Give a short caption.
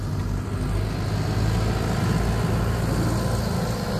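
Heavy diesel engines running, mainly a JCB 3DX backhoe loader's, with the engine note shifting in pitch and level several times.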